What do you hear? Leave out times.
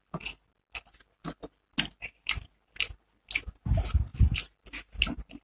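Close-up chewing and wet mouth clicks of someone eating rice and fish by hand, a rapid irregular run of smacks with a few heavier bouts. Fingers scrape and tap on the steel plate as they mix the rice.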